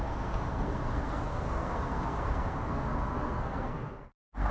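Steady road traffic noise from a nearby dual carriageway, with a low rumble under it. It cuts to silence for a moment near the end.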